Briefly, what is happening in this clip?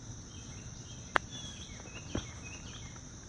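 Steady high-pitched drone of a chorus of insects such as crickets, with scattered short chirps and a few sharp clicks or knocks.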